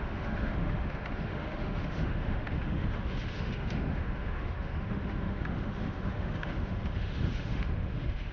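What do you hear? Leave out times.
Steady rumble of a vehicle on the move, with wind buffeting the microphone.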